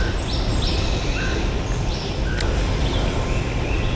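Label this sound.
birds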